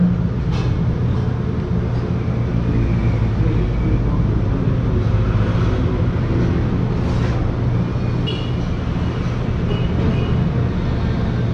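Steady background din with a constant low hum, broken by a few brief faint clicks.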